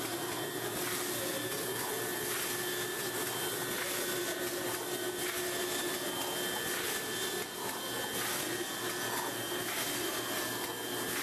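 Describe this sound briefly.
Plastic bag-making machine with wicketer running: a loud, steady mechanical whir and hiss with a constant hum, and faint clicks now and then as it cycles.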